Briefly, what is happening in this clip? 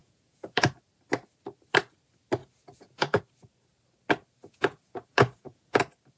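Rainbow star-shaped silicone pop-it fidget toy being pressed bubble by bubble.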